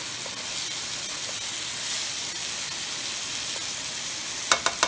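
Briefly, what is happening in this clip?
Marinated chicken pieces and onions sizzling steadily in oil in a nonstick wok, with occasional stirring.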